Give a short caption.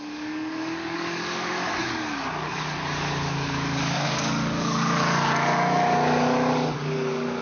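A classic rally car's engine under hard acceleration as it approaches and passes below.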